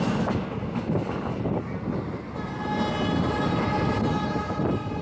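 Passenger train running, heard from an open coach door: a steady rumble of wheels on rail with sharp clicks over the rail joints. About halfway through, the locomotive's horn starts a long blast that is held.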